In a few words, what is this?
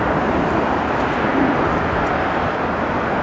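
metro train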